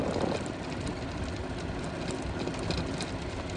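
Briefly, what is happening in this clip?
Golf cart driving along a dirt road: its motor drones steadily, with tyre and body noise and a few louder bumps and rattles along the way.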